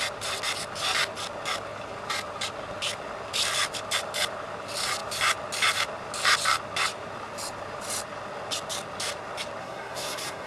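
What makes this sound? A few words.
metal rubbing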